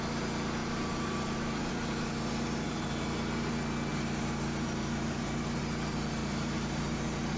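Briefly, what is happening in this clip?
Wood-Mizer LT15GO portable band sawmill running steadily while its band blade cuts through a pine log.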